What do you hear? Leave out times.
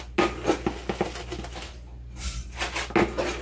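Metal half-cup measure scooping dry rolled oats from a plastic canister and pouring them into a glass bowl.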